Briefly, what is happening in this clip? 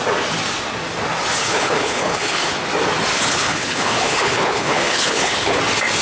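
Vale of Rheidol No. 8, a narrow-gauge 2-6-2 steam tank locomotive, pulling away with its cylinder drain cocks open.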